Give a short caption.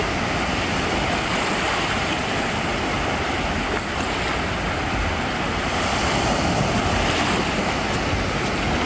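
Small sea waves lapping and washing up a sandy shore: a steady hiss of surf with a low, uneven rumble underneath.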